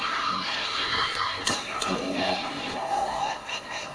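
Softball bat hitting a pitched ball, one sharp crack followed by a smaller click a moment later, amid players and spectators shouting and calling.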